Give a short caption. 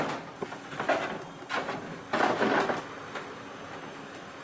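Corrugated roofing sheets and a ridge cap being handled and laid onto a wooden roof: irregular knocks, scrapes and rattles of the sheets against the boards, some with a brief ring.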